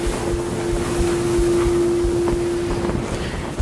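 Steady background noise with a single held tone underneath that fades out about three seconds in.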